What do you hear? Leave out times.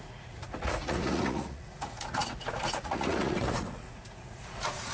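Kitchen cabinet drawer being opened and rummaged.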